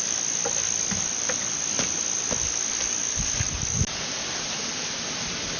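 Steady, high-pitched chorus of insects, which drops away sharply about three and a half seconds in. Scattered light clicks and a few low thumps sound through the first half.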